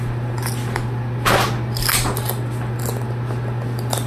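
A cockatoo's beak biting and cracking a small wooden toy: a few short sharp snaps and clicks, the loudest about two seconds in, over a steady low hum.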